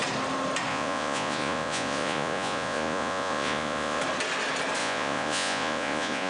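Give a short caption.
Catalytic converter guillotine running: a loud, steady machine hum with repeated metallic clanks and clatter as converter shells are chopped and handled in its steel tray.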